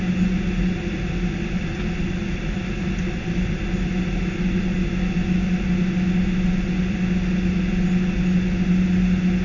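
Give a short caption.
Steady flight-deck noise of an Airbus A319 descending on approach: even airflow rush with a strong steady low hum, unchanging throughout.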